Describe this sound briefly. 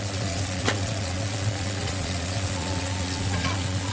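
Cubed fish balls, garlic and sliced carrots sizzling in oil in a nonstick wok, stirred with a wooden spatula that taps and scrapes against the pan.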